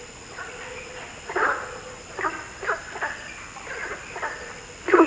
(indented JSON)
{
  "title": "三角崙, 魚池鄉五城村 - Frogs sound",
  "date": "2016-04-19 19:01:00",
  "description": "Ecological pool, In the pool, Frogs chirping, Bird sounds, Firefly habitat area\nZoom H2n MS+XY",
  "latitude": "23.93",
  "longitude": "120.90",
  "altitude": "756",
  "timezone": "Asia/Taipei"
}